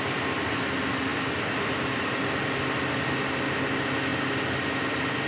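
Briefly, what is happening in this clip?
SDMO standby generator set's engine running off-load at its rated 1500 rpm, just after starting.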